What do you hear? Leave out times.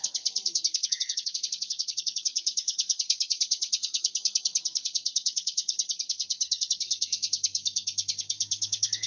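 Hill prinia (ciblek gunung) singing in the fast, buzzing 'konslet' style: a continuous high-pitched rapid chatter with no pause.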